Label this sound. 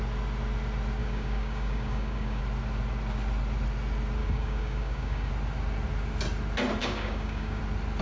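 garbage truck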